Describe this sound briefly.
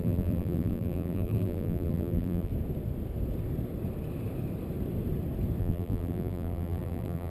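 Wind buffeting the microphone of a camera mounted on a moving bicycle.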